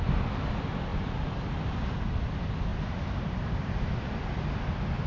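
Wind rumbling on the microphone over a steady rush of ocean surf breaking along the shore.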